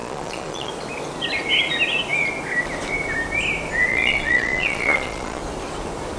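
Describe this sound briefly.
Songbirds singing in short, repeated chirping phrases over a steady low outdoor background.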